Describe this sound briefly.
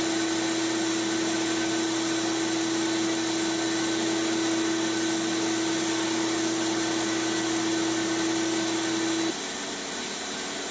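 Abrasive blast cabinet running with a steady rushing hiss of air and grit as paint and rust are blasted off a pressed-steel toy truck part.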